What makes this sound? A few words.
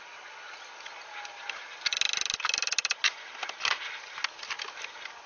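wood handling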